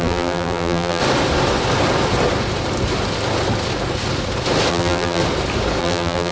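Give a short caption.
Heavy rain drumming on a car's windshield and roof, heard from inside the moving car.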